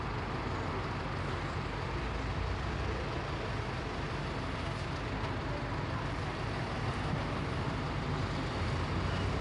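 A vehicle engine idling steadily, with a low, even hum, over street traffic noise.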